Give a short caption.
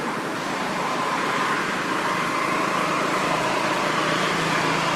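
A motor vehicle passing.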